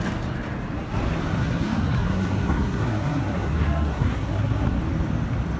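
Steady low rumble of road traffic, with a vehicle engine humming from about half a second in and some wind on the microphone.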